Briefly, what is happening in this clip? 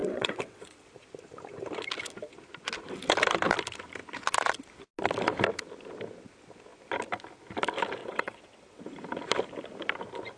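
Water gurgling and swishing around a camera held just below the sea surface, in irregular splashy bursts.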